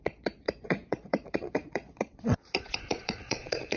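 A sleeping man making a rapid run of clicking mouth noises, about five a second, with a short low falling groan about halfway through.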